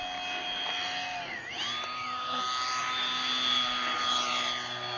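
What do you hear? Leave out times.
Radio-controlled model airplane's motor and propeller whining as it flies.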